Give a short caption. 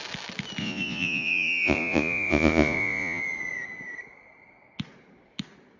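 Multi-shot consumer firework cake firing. Early on there are launch bangs and crackling.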